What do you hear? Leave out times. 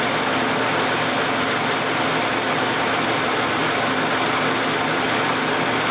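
A 2010 Toyota Camry's 2GR-FE 3.5-litre V6, with 161,500 miles on it, idling steadily as it warms up after a cold start, under an even hiss.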